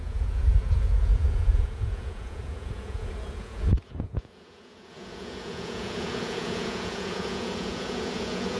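Honeybees of a shaken-down swarm buzzing as a steady hum while they walk into the hive after their queen. A low rumble underlies the first half, broken about halfway by one sharp knock, after which the buzz comes in close and steady.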